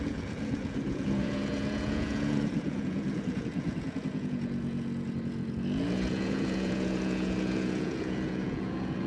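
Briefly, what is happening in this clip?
Yamaha motorcycle engine running at low revs while riding along slowly.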